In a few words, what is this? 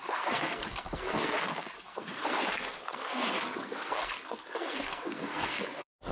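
footsteps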